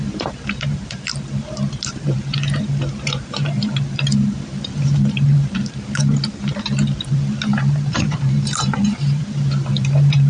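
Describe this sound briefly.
Close-miked chewing and wet mouth sounds of someone eating a soft cream dessert from a spoon, with many small scattered clicks, over a low steady hum.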